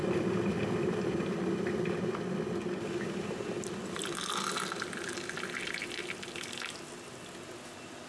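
Water in an electric kettle rumbling near the boil, the rumble slowly fading. From about three and a half seconds in, a metal spoon clicks and scrapes in a ceramic cup as sugar is stirred into black coffee.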